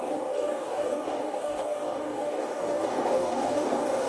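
Baratza Encore ESP burr coffee grinder running steadily, its DC motor and 40 mm steel burrs grinding beans at a coarse drip-coffee setting into the grounds bin: a steady, even motor hum.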